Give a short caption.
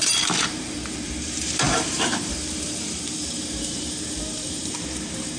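Quesadilla sizzling steadily in a nonstick skillet over a gas flame, with a few scrapes and knocks of a spatula against the pan as the tortilla is folded over.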